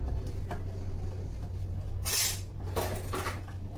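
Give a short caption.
Processed cheese cube rubbed across a handheld metal grater: a few separate scraping strokes.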